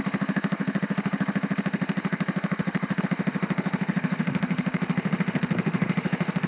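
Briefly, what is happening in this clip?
1979 Honda CT70 mini trail bike's small single-cylinder four-stroke engine idling steadily.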